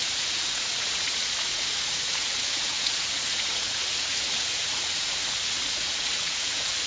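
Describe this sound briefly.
Running, splashing fountain water, a steady rush.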